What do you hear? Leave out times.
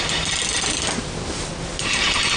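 Spinning reel being cranked to bring in a hooked fish, its gears whirring with fine rapid clicking. It goes in three spells, with two short pauses in the cranking.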